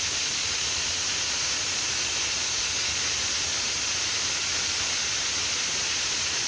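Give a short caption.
Rolls-Royce AE 2100-A gas turbine, converted to burn hydrogen, running steadily on a ground test rig: a loud, even, hissing rush with no change in pitch.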